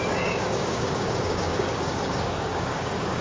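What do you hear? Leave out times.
Outdoor ambience at a pond.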